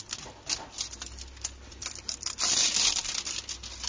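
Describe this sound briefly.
Clear plastic wrap on an aerosol can crinkling and tearing as it is peeled off by hand, with irregular clicks and crackles.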